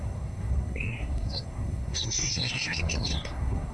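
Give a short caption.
Common starlings calling: two short chirps.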